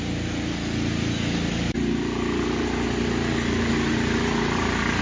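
An engine running steadily: a low, even hum that gets a little louder about one and a half seconds in.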